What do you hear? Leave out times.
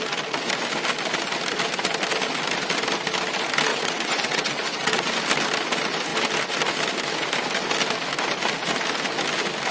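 Steady rain falling on a car's roof and windshield, heard from inside the car as a dense patter of drops.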